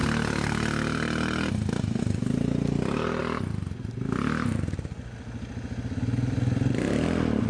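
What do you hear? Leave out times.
Single-cylinder four-stroke ATV engines revving hard through deep mud and water, the engine note rising and falling with the throttle.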